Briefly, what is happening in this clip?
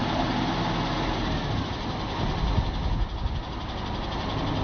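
Heavy diesel engine running steadily, a low hum and rumble.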